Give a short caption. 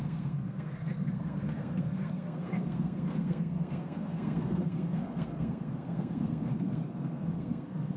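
Ride-on miniature railway train running along the track: a steady rolling rumble with a few faint clicks.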